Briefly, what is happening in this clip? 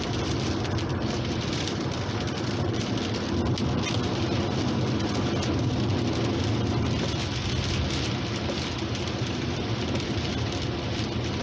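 Inside a moving car on a wet motorway in heavy rain: steady tyre and road noise with the engine running, and rain on the windscreen.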